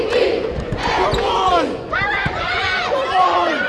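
A basketball bouncing on a hardwood gym floor, with high-pitched shouts and cheers from a crowd of children.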